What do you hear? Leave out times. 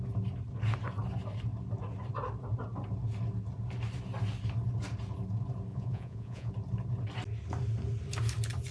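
Hands folding and handling khachapuri dough on a wooden board, with soft scrapes and taps.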